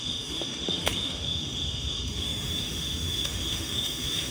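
Crickets chirping in a steady high trill, over the low rumble of bicycle tyres rolling on concrete, with one faint click about a second in.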